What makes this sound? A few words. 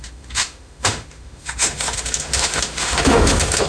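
trading cards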